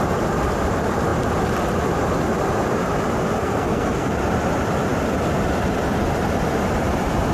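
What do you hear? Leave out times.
Steady surf: waves breaking just offshore and washing in over a flat volcanic rock shelf, a continuous even rushing without pauses.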